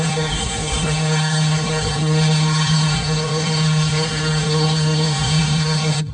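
AC TIG welding arc on aluminium, a steady buzzing hum that cuts off about six seconds in when the arc is broken.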